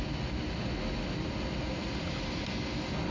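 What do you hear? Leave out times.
Airbus A321 cabin noise on the ground.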